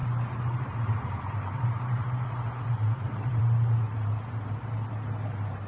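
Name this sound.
background noise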